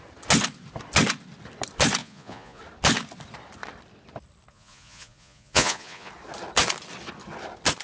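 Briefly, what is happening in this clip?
Shotgun shots fired at ducks in flight, a long irregular string of sharp cracks that often come in quick pairs or triples.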